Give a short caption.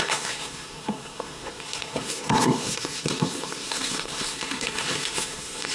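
A paper note being handled, rustling and crinkling in irregular bursts, with a few sharp knocks.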